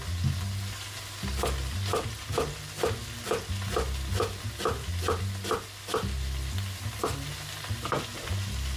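A kitchen knife slicing a leek on a wooden chopping board: a run of about eleven even chops, roughly two a second, then two more spaced out. Bacon, onions and mushrooms sizzle steadily in a pan on the hob underneath.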